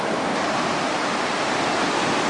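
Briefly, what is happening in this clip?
Ocean surf breaking and washing in on a flat sandy beach, heard as a steady, even rush of noise.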